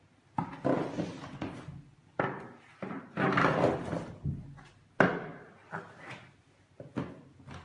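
Thin flexible stone veneer sheet being unrolled and bent by hand: rustling, crackling flexing noise broken by several sharp slaps, the loudest about five seconds in.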